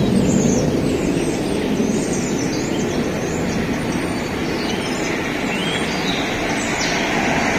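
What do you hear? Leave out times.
Outdoor ambience: small birds chirping and twittering over a low rushing background noise that swells and fades a couple of times.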